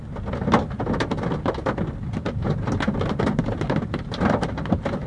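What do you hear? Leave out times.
Rain falling on a car's roof and windshield, heard from inside the car: a steady patter of many small drop impacts.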